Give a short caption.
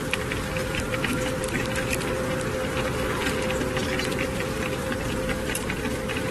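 Eurasian tree sparrows pecking seed off a feeding tray: a steady patter of many small, quick clicks.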